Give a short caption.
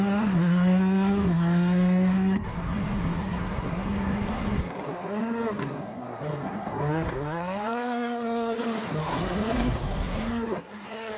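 Ford Fiesta rally car's turbocharged EcoBoost engine revving hard, its pitch climbing and dropping back again and again as it is driven flat out and slid, with tyres skidding.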